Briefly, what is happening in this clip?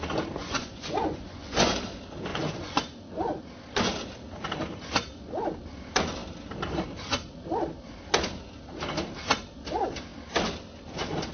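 CNC plasma table gantry and Z-axis stepper motors drawing with a spring-loaded Sharpie marker holder.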